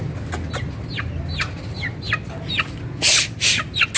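Aseel chicken giving repeated short clucks that fall in pitch, two or three a second: alarm clucking from a bird being chased to be caught. Two short, loud rustling bursts come a little past three seconds in.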